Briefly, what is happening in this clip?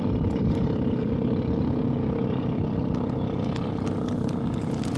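An engine running steadily with an even pitched hum.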